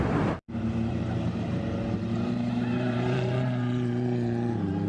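Wind noise on the microphone for about half a second, a sudden cut, then a motor vehicle's engine running at a steady speed, its pitch dropping slightly near the end.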